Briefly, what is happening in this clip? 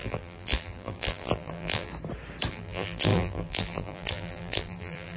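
Chocolate-pied society finch pecking at a quilted bedspread with its beak.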